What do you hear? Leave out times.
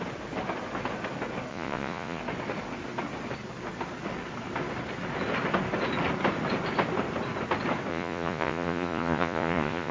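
Freight train rolling into the yard, its wagon wheels clattering over rail joints in a dense, continuous run of clicks and knocks.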